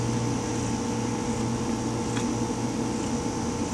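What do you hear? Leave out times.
A steady mechanical hum with an airy hiss, like a running fan motor.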